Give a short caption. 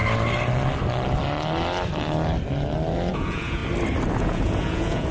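A drift car sliding through a corner, its rear tyres skidding and squealing.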